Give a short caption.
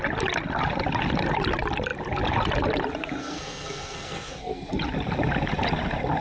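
Scuba diver's regulator breathing, heard through the camera's underwater housing: a hissing inhale.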